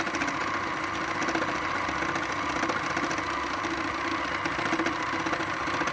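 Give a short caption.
Embellisher (needle-felting machine) running steadily, its cluster of needles punching very fast up and down through silk fabric to felt and texture it.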